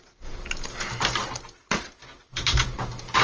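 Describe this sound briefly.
Typing on a computer keyboard.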